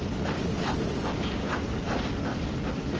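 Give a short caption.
Steam-hauled passenger train running, heard from a carriage window: a steady rumble with frequent clicks of the wheels over the rail joints.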